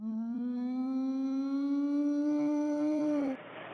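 A single sustained hum-like tone with many overtones, rising slightly in pitch over about three seconds and then stopping abruptly.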